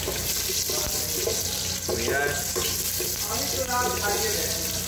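Onion and garlic sizzling in hot fat in an aluminium pot while a metal spoon stirs and scrapes against the pot. Two brief pitched sounds stand out, the louder about two seconds in and another near four seconds.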